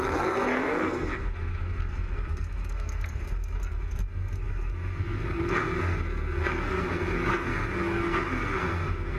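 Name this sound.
car engine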